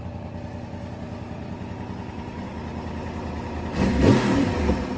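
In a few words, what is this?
motorcycle engine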